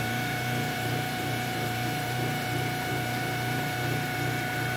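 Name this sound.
washing machine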